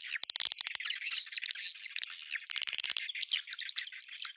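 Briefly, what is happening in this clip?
Recorded swiftlet call track: dense, continuous chirping and twittering of edible-nest swiftlets, the lure sound played to draw swiftlets into a bird house.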